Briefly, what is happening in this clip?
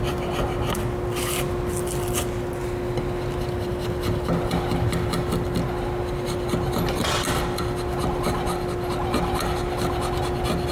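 Drawknife shaving a wooden axe handle clamped in a vise: repeated scraping strokes peeling curls off the handle's top end, the first few the loudest. The wood is being pared down so the handle fits the axe head's eye and the head sits straight.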